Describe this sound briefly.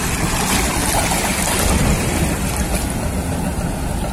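Small waves lapping and splashing against rocks at the water's edge, a steady wash with a low wind rumble underneath.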